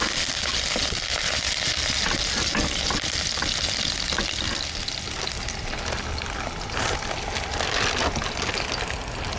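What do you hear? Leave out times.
Meat frying in a nonstick pan over a portable gas burner.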